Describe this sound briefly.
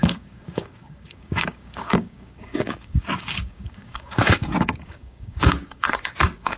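Empty plastic water bottles being crushed under sneakers, crackling and crunching as they collapse, with scattered single cracks and steps on the pavement.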